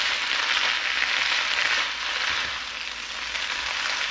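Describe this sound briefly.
Water spinach and garlic sizzling in a nonstick wok as they are stir-fried, a steady frying hiss, with occasional light taps as wooden chopsticks toss the greens against the pan.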